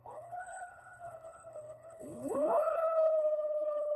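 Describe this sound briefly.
Dog howling from a recording played through a tablet's speaker.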